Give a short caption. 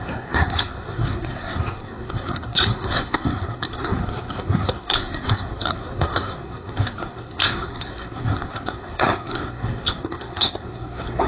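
Close-miked chewing of Bicol Express pork stew and rice.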